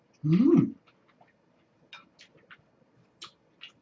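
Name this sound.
slurping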